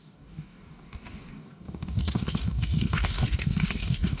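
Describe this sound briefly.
Water being poured from a container into a cast iron Dutch oven. A few faint clicks and rustles come first.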